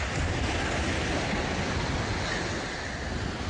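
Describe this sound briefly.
Steady wash of surf on the beach, mixed with wind on the microphone.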